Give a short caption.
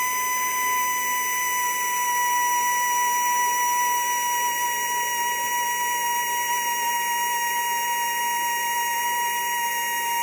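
Handheld pneumatic tool running.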